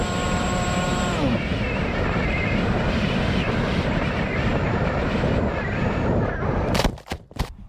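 Electric motor and propeller of an FPV flying wing heard from its onboard camera: a whine that falls in pitch and dies away about one and a half seconds in as the throttle comes off. Air rushes past as the wing flies low over the field, then two sharp impact clicks near the end as it strikes the ground.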